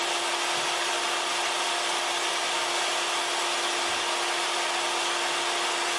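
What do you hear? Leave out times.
Portable bench table saw running steadily, a continuous motor-and-blade whine.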